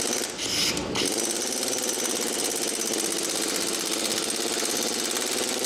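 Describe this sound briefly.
Pneumatic impact wrench (rattle gun) hammering on a seized stud with a nut welded onto it. Two short bursts come first.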